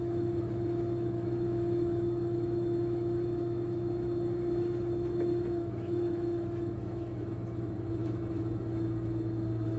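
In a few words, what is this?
bus engine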